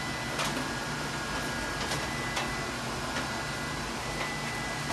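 Steady fan hum with a faint high-pitched whine, with a few light clicks and taps from handling the equipment scattered through it.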